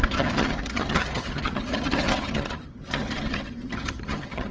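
Plastic zip-top bag of flour crinkling and rustling as soft shell crabs are put in and handled, with a short lull about three seconds in.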